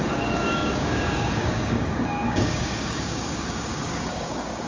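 Tokyo Metro Ginza Line subway train running, heard from inside the car: a steady rumble and hiss of rail noise, with a few faint short whines in the first couple of seconds.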